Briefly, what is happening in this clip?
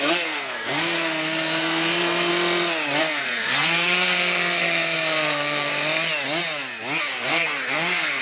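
Two-stroke chainsaw carving into a wooden log. Its engine pitch drops and climbs again over and over as the throttle is eased and opened and the chain bites into the wood, with a few longer stretches held at full speed.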